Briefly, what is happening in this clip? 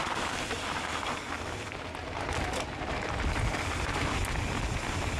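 Mountain bike riding down a dirt trail: tyres rolling and crunching over the ground with scattered clicks and knocks, and wind rumbling on the microphone.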